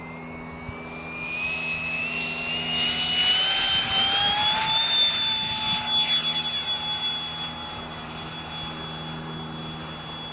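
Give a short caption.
Electric ducted-fan RC jet (Tamjets TJ80SE fan driven by a Neu 1509/2Y motor) spooling up to full power for take-off.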